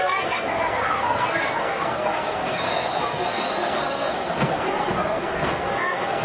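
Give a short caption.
Football stadium crowd in the stands: many voices talking at once, a steady hubbub with no single speaker standing out.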